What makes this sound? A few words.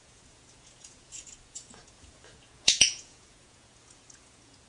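puppy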